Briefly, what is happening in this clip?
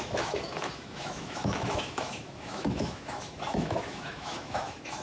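Rustling and soft knocks of a hand playing over a fabric chair.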